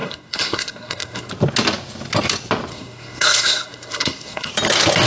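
Light metallic clicks and clinks of clutch plates being picked out of an automatic transmission's reverse input clutch drum, with a short metallic ring a little past halfway and quicker clicking near the end.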